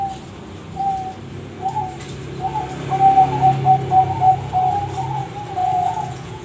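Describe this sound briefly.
Zebra doves (perkutut) cooing.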